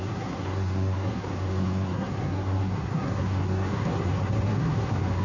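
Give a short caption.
Rice combine harvester's engine running steadily under load as the tracked machine cuts rice through soft mud.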